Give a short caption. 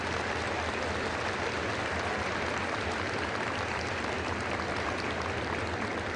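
Audience applauding in a large hall, a dense steady clatter of many hands.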